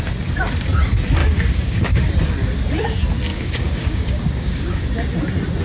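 Outdoor ambience at a ballfield: faint distant voices over a steady low rumble, with a few sharp knocks, the loudest about one and a half seconds in.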